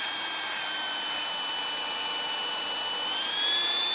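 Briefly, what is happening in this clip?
Esky King 3 RC helicopter's electric motor and rotor spinning up with a rising whine.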